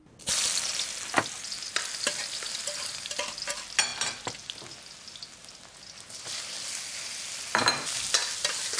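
Meat sizzling as it is stir-fried in a metal wok, with a metal spatula scraping and clinking against the pan. The sizzle starts suddenly just under half a second in and grows louder near the end.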